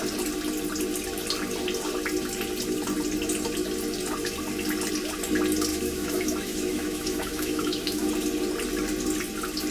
Utena, Lithuania, inside rain well
Rain/sewerage well in car parking. small microphones inside the well.
Utenos apskritis, Lietuva, 24 November 2020